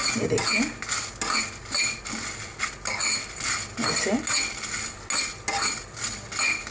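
Metal spoon stirring and scraping whole spices and dried red chillies around a small kadhai as they are dry-roasted without oil. The spoon clinks against the pan irregularly, about one or two strokes a second, each with a short metallic ring.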